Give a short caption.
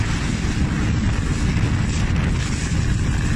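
Eurocopter EC145 helicopter hovering close overhead, its rotor downwash buffeting the microphone in a loud, steady rush of wind noise.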